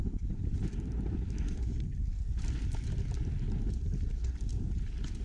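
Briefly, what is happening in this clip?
Mountain bike descending a dirt trail: wind buffets the bike-mounted camera's microphone over a continuous rumble of tyres on dirt, with frequent sharp rattles and clacks from the bike over the bumps.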